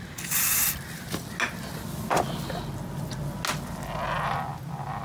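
Small screws and hand tools being handled: a brief hiss, then three sharp clicks spread over about two seconds, followed by a soft rubbing rustle.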